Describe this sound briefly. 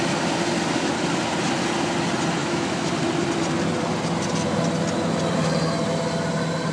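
Kubota DC93 rice combine harvester running steadily under load while cutting and threshing: its 93 hp four-cylinder turbo diesel with a steady low hum over the noise of the threshing machinery and crawler tracks.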